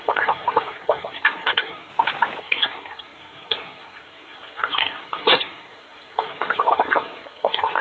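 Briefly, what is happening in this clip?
Terrier splashing in a plastic water bowl with its muzzle and paw: irregular clusters of small splashes and drips.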